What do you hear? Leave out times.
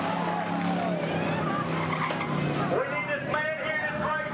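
Dirt-track race car engines running at speed, their pitch rising and falling as they rev through the turns, with voices mixed in.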